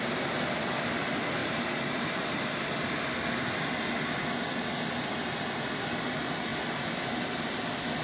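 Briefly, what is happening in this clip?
Roll-over car wash's electric drying blowers running, a loud steady rush of air.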